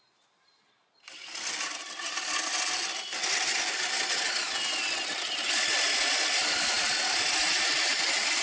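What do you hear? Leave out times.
Makita cordless impact driver hammering as it drives a long M10 threaded rod into a wooden beam through a 1/4-inch hex stud adaptor.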